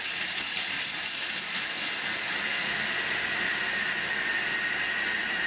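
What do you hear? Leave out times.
Thermomix food processor at speed 10 chopping milk and dark chocolate pieces: a loud, steady grinding whir with a faint high whine.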